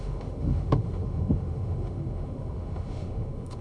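Low, steady car-cabin rumble with a few faint clicks and taps.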